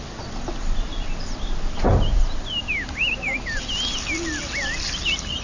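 Small birds chirping in many quick rising and falling calls through the second half, over water: a splash about one and a half seconds in, then water pouring off for about two seconds as grain is washed by hand in a plastic basin.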